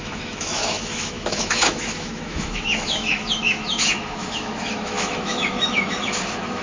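A small bird chirping a quick run of short, falling chirps from about two seconds in, over a steady low hum. A few handling clicks and rustles come before the chirps.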